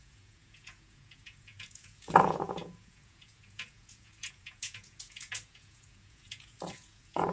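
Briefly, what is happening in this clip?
Marinated chicken drumsticks being handled and pushed onto a wire skewer rack: soft wet squishing and small clicks of the metal.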